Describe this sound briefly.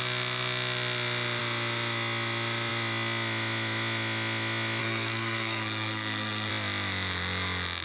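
RC Cub model airplane's motor and propeller heard from on board, a steady droning note with air rushing past the airframe.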